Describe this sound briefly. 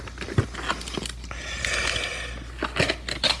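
Hard plastic VHS clamshell cases being handled: scattered clicks and knocks as cases are flipped, opened and set down.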